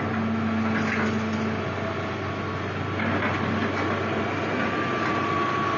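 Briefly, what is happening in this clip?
Hydraulic excavator's diesel engine running steadily under load, with a thin high whine that swells and fades as it works. Several sharp knocks and clunks come as the bucket swings and loads red soil into a dump truck's steel bed.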